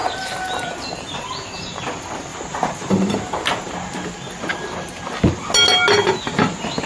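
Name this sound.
rooster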